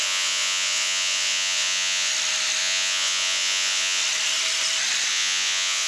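Angle grinder running at full speed, grinding down a metal part clamped in a vise, with a steady high motor whine over the hiss of the disc on metal. Near the end it is switched off and the whine falls as it spins down.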